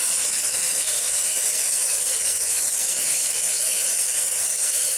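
Chopped vegetables sizzling in hot oil in a pressure cooker as they sauté: a steady, loud hiss.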